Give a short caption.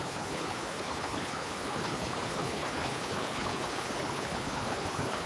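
Small waterfall on a snowmelt-swollen creek, water pouring heavily over a low rock ledge with a steady rushing splash close to the microphone.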